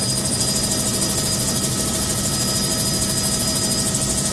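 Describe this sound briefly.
Bell 206B3 JetRanger in flight, heard from inside its doors-off cabin: a steady turbine whine with a constant high tone, the main rotor's low steady sound, and wind rushing through the open doorways, on approach to land.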